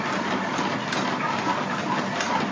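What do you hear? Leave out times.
Gravy fish cooking in a metal frying pan over a gas burner, with a steady roar throughout.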